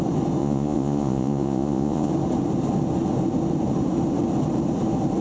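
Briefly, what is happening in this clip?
Jet airliner cabin noise in flight: a steady, deep rush of engine and airflow noise heard from a window seat, with no change in pitch or level.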